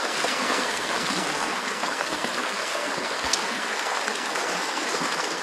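River water rushing and churning over granite boulders in a steady wash, with a couple of faint knocks about halfway through.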